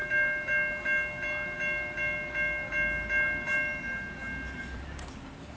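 Railroad grade crossing bell ringing in an even beat of about three dings a second, then fading out and stopping about four and a half seconds in.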